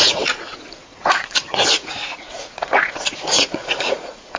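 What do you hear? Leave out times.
Close-up eating sounds: irregular chewing, smacking and slurping, with short clicks of chopsticks and spoons against bowls and a glass mug.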